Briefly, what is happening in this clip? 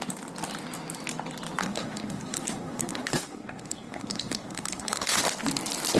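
Plastic wrapping crinkling and tearing as a trading-card hobby box is unwrapped and opened, with scattered crackles and taps of handling.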